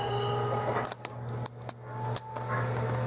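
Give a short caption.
JR Kyushu 813 series EMU heard from inside the car, its Toshiba GTO-thyristor VVVF inverter and traction motors whining over a steady low hum and wheel noise. The whine rises slowly in pitch as the train gains speed.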